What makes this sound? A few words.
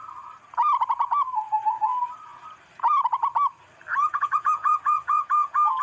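zebra dove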